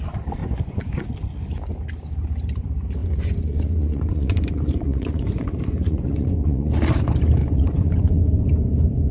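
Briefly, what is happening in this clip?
Live prawns flicking and splashing in shallow water on the bottom boards of a wooden boat, with scattered small clicks and knocks over a steady low rumble.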